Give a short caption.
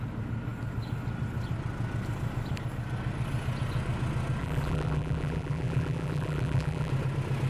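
GE CC206 diesel-electric locomotive with a GE 7FDL engine.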